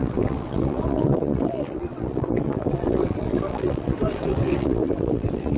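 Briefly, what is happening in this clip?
Wind buffeting a phone microphone as a low, uneven rumble, with indistinct voices of people close by.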